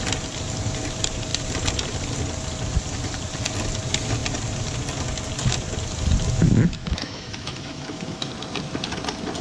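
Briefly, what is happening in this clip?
Thompson friction-type envelope feeder running: a steady motor and belt hum with a rustling, ticking patter of envelopes being pulled through.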